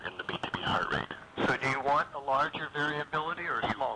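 Speech: a voice talking continuously.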